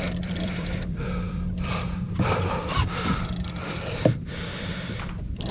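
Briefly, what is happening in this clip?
Boat engine running with a steady low hum. A few short knocks and clicks come from a Shimano Tiagra big-game reel being wound against a hooked bluefin tuna.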